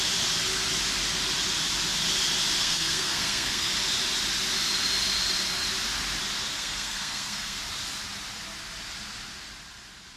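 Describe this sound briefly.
Paris Métro Line 1 rubber-tyred train pulling out and running off into the tunnel.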